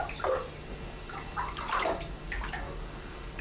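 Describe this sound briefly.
Shallow bathwater splashing faintly in a bathtub as a toddler moves about in it: a few short splashes.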